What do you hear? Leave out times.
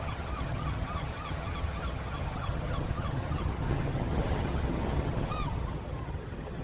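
Ocean surf washing steadily.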